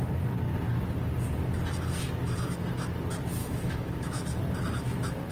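Felt-tip marker scratching faintly on paper in short, quick strokes as numbers are written, over a low steady hum.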